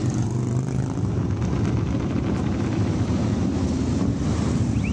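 Harley-Davidson motorcycles' V-twin engines running loud as the bikes ride past. Near the end there is a brief high whistle that rises and then falls.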